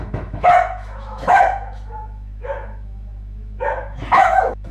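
A dog barking about five times, in short separate barks with pauses between, the loudest just under a second in, at about one and a half seconds and near the end. A few light taps come just before the first bark.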